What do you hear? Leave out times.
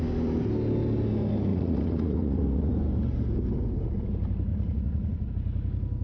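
Can-Am Renegade 800 ATV's V-twin engine running under way.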